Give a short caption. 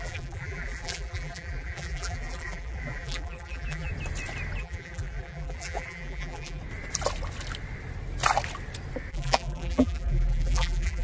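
Freshly caught tilapia flapping against the wet bottom of a wooden canoe: scattered sharp clicks, taps and slaps.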